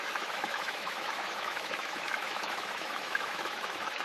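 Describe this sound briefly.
Small spring-fed creek trickling and splashing over rocks in a shallow cascade, steady throughout.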